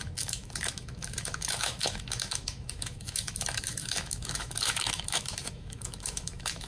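Foil wrapper of a Pokémon trading card booster pack crinkling and tearing as fingers pull it open along the top, a run of irregular crackles.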